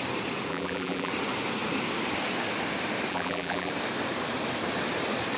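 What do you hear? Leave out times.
Waterfall cascading over rock ledges close by: a steady, unbroken rush of falling water.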